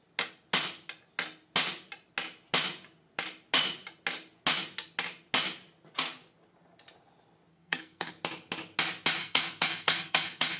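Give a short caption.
Hammer blows on a steel punch set in a hole of a Massey Ferguson 440 tractor's 12-volt starter motor housing.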